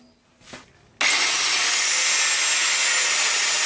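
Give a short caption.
A few light clicks.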